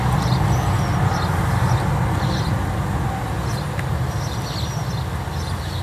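A Bernese mountain dog gnawing and crunching on a pig's ear, with short irregular chewing clicks, over a steady low rumble.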